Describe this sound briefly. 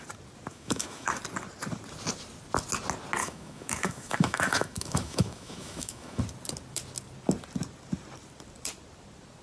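Plastic gel pens being handled and knocked together close to the microphone.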